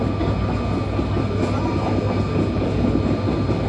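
Steady rumble with a faint high whine from an Airbus A330's jet engines at taxi idle as the airliner rolls in toward the gate, muffled as heard from inside the terminal.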